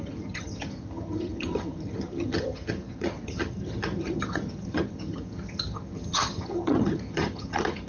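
Close-up mouth sounds of chewing. A little past the middle comes one loud crunch as a piece of crispy fried gereh eyek (salted fish) is bitten, then crunchy chewing.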